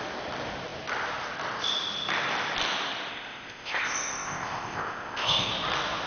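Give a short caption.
Table tennis rally.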